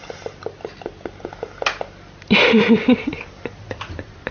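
A run of soft, rapid clicks, then about halfway through a woman's short playful 'blum-blum' vocalizing of four quick pulses.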